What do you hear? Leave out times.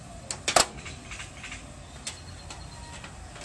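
Scattered sharp clicks and snaps of hand cutters working through a washing machine's power cord, along with knocks from its metal back panel being handled.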